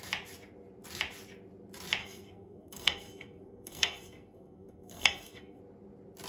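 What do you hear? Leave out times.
Kitchen knife dicing an onion on a plastic cutting board.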